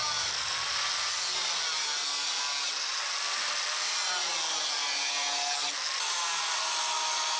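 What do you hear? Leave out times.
Angle grinder with a cutting disc cutting through sheet steel: a steady high grinding whine whose pitch wavers as the disc bites.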